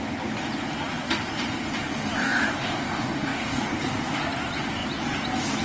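Indian-built WDM-3A diesel-electric locomotive running steadily at low speed as it draws a passenger train into a station, with a few light clicks from the wheels on the rails.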